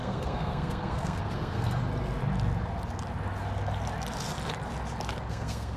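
Chewing and wet mouth sounds of someone eating a lettuce-wrapped burger, with scattered small clicks, over a steady low rumble inside a car cabin.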